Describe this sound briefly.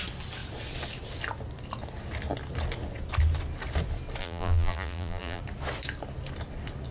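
Close-miked chewing of a soft, syrupy gulab jamun: wet mouth clicks and smacks throughout, with a few soft low bumps.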